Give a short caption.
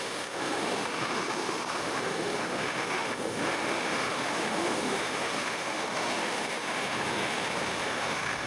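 Wind rushing over the microphone and skis scraping over snow during a downhill ski run.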